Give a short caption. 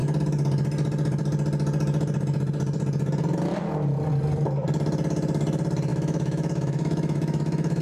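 Yamaha R15M's 155 cc single-cylinder engine starting and running loud and steady with no exhaust silencer fitted, just the open pipe.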